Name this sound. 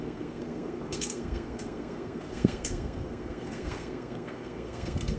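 room tone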